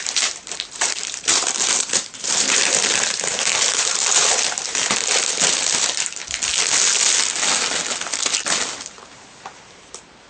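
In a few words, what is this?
plastic wrapping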